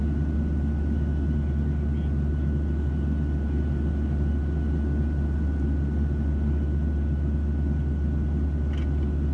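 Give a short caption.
Steady in-cabin drone of a Boeing 737-700 climbing out after takeoff, heard from a seat over the wing.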